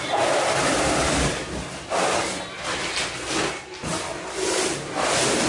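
Cardboard packaging scraping and rubbing against the inside of a cardboard carton as a packed unit is slid out, in a few drawn-out scrapes.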